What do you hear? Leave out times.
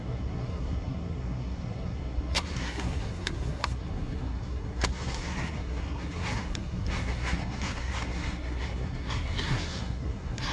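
Steady low wind rumble on the microphone.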